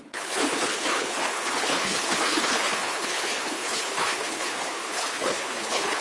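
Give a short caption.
Swimmers splashing in an indoor pool.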